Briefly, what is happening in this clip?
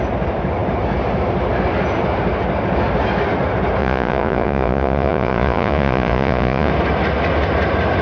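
Loaded coal train of steel hopper cars rolling past with diesel locomotives working among them: wheels running over the rails under a steady engine drone.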